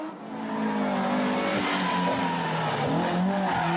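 Rally car engine revving hard as the car accelerates, growing loud about half a second in, its pitch rising and falling through the revs.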